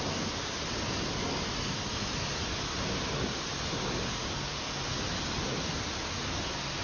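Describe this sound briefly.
Steady rush of high-pressure water spray, as from a pressure-wash wand on a truck, with small swells in loudness.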